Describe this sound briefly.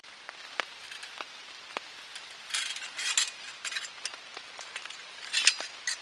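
Steady rain hiss.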